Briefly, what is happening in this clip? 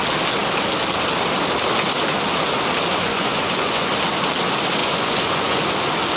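A steady, even hiss like falling rain, unchanging throughout.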